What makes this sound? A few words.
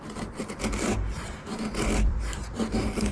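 knife on wood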